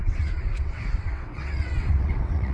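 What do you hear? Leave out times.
Crows cawing several times over a steady low rumble.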